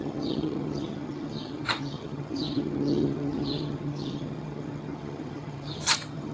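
Two sharp wooden clacks of a Sweets Homegrown maple kendama's ball landing on the ken, one about one and a half seconds in and a louder one near the end. Under them a small bird chirps over and over, and there is a low steady rumble.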